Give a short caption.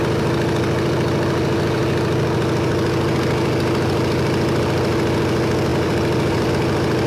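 Propeller aircraft engine droning steadily in flight, heard from inside the cabin, with a constant low hum and a strong steady tone.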